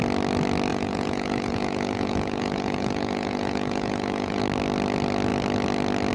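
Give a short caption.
Husqvarna 701 Supermoto's single-cylinder four-stroke engine running through a Wings aftermarket exhaust at a steady highway cruise. The engine note holds steady.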